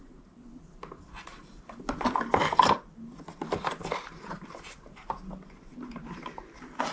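Light handling noises as a rubber drive belt is worked onto the motor shaft of a Bissell Power Force Helix upright vacuum: scattered small clicks and rubbing, with a louder run of clicks and scraping about one and a half to two and a half seconds in.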